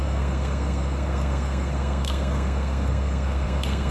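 A person chewing food over a steady low hum, with two short clicks, one about two seconds in and one near the end.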